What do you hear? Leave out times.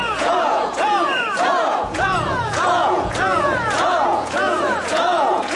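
Mikoshi bearers shouting their carrying chant together as they shoulder the portable shrine, many voices overlapping in loud, swooping calls.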